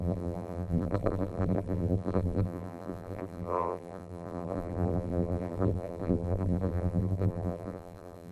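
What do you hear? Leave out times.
Downhill mountain bike ridden fast over a dry, rocky dirt trail: tyre rumble and the rattle of the bike, with frequent sharp knocks over rocks, under wind buffeting the camera microphone.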